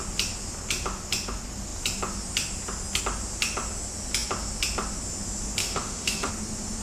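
Computer keyboard keys clicking at an unhurried, uneven pace, about two strokes a second, over a steady high drone of cicadas coming through an open window.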